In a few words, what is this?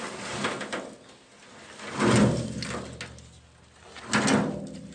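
charcoal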